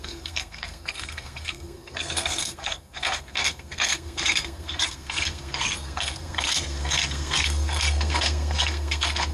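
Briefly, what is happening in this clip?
Hand tools clicking and rattling as a part of a homemade drill-powered lathe is unfastened and taken off.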